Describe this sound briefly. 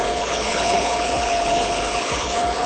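Handheld hair dryer running steadily as it blows on a section of hair: a constant rush of air with a steady motor whine.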